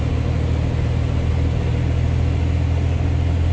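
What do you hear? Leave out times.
Scania 113H truck's 11-litre six-cylinder diesel engine running under load as it pulls up a short climb, heard from inside the cab as a steady low drone with tyre and road noise.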